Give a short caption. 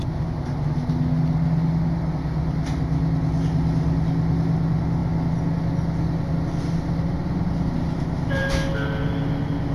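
Interior sound of a diesel railcar on the non-electrified Soya Line pulling away from a station: a steady engine hum, rising as it takes power, over the running of the train.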